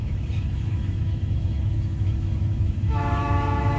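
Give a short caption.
Diesel freight locomotive sounding its multi-tone air horn in the long, long, short, long pattern of a level-crossing warning as it approaches. Under the horn, the engine and train rumble grows steadily louder as it nears.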